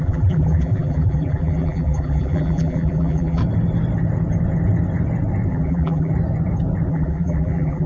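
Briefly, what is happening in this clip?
Box truck's engine and road noise heard from inside the cab while driving slowly along a town street.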